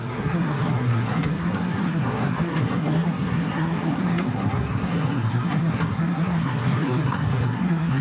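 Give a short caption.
Katoomba Scenic Railway carriage, a cable-hauled incline railway, running steadily as heard from inside the carriage: a constant low rumbling drone.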